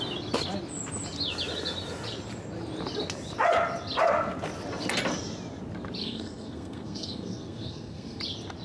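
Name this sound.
birds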